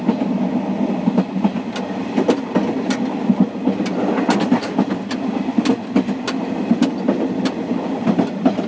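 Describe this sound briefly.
KiHa 47 diesel railcar running, heard at the gangway between cars.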